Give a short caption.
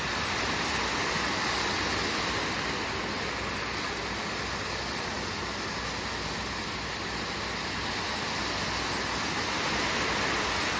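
Small Adriatic waves breaking and washing up the beach.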